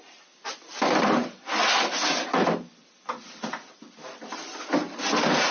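Hard plastic power-tool carrying case being handled on a wooden workbench: a series of knocks and rattles as it is set down and its lid is opened, the loudest about a second in and again near the end.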